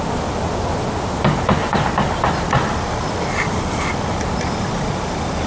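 Crow's beak pecking against a bird-bath bowl: six quick, sharp taps over about a second and a half, starting about one and a half seconds in.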